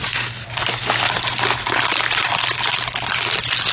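Shiny gift wrapping paper crinkling and rustling in small hands as a child unwraps a small package, in quick irregular crackles.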